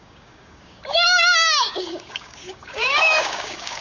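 Water splashing as a small child is lifted out of a pond, with her high wordless squeal about a second in and a second, falling squeal near the end.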